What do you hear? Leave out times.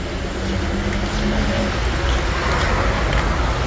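Street traffic.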